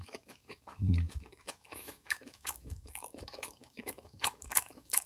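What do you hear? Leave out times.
Mouth sounds of a person chewing a bite of pork and kimchi from kimchi stew, picked up close to the microphone: many short wet smacks and crunchy clicks.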